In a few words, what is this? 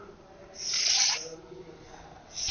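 chalk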